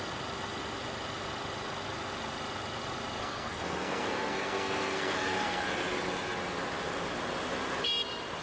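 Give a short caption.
Road traffic noise.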